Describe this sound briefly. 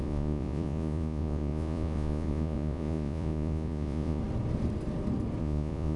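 SeaBus passenger ferry's engines running steadily at cruising speed, heard from on board: a constant low drone with several steady humming tones over it.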